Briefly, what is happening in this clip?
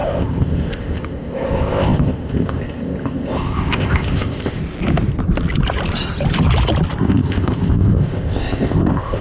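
A hooked snapper splashing at the surface and slapping against a plastic fishing kayak as it is landed.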